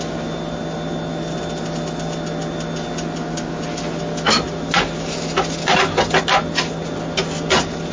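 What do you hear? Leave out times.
A metal fork scraping and clicking against a nonstick skillet in short bursts as ground venison is broken up and stirred while it browns, over a steady low hum.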